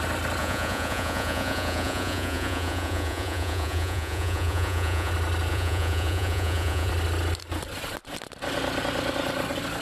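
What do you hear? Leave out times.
Honda NS250F's two-stroke V-twin engine, running again after a long lay-up.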